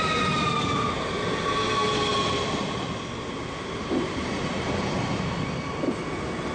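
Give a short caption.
A train running past.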